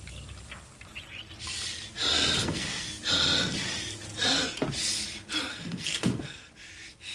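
A person breathing hard, with several heavy gasping breaths, and a short sharp knock a little past five and a half seconds in. A low rumble fades away at the start.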